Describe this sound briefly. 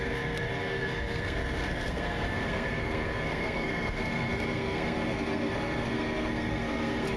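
Airbus A319 turbofan engines at takeoff power, heard from inside the cabin beside the wing: a loud, steady jet engine noise with several whining fan tones, carrying through lift-off and into the climb.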